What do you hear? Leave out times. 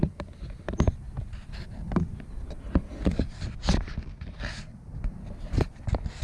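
Irregular clicks, taps and rustles of an action camera and its mount being handled and repositioned right at the microphone.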